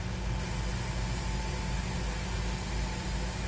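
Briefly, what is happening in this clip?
Car engine idling steadily, heard from inside the car.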